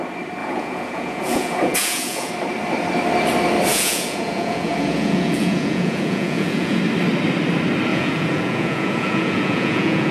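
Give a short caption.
Class 67 diesel locomotive passing through a station at speed at the head of a passenger train.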